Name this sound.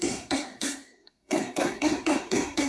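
hammer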